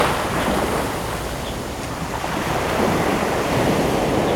鹽寮漁港, Shoufeng Township - Small fishing port
Small fishing port, Very hot weather, Sound of the waves
Zoom H2n MS+ XY